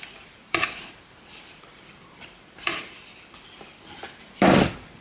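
A few faint taps and clicks from handling kitchenware and food, then one louder short knock near the end.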